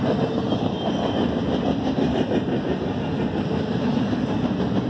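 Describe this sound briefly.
Double-stack container train's well cars rolling past: steady, continuous noise of steel wheels running on the rails.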